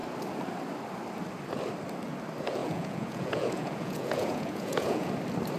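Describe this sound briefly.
Penny board's small polyurethane wheels rolling over an asphalt path at cruising speed: a steady, rough rumble with scattered clicks.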